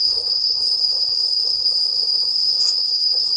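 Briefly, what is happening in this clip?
A chorus of night insects trilling in one steady, unbroken high tone.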